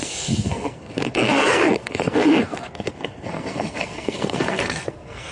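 Zipper of a two-person Decathlon tent being worked, with the tent's fabric and plastic rustling and scraping as hands rummage inside; a series of short rustles, then a longer zip near the end.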